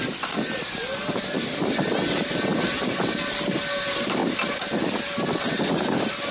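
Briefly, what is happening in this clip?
Angle grinder with a sanding disc running continuously while it sands a curved wooden chair leg. Its motor whine wavers slightly in pitch as the disc is pressed into the wood, over a constant hiss of the abrasive on the wood.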